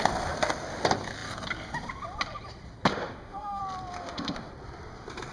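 Skateboard on a concrete skatepark: wheels rolling, with a quick run of clacks and knocks from the board hitting the ramp and ground in the first second and one sharp knock about three seconds in.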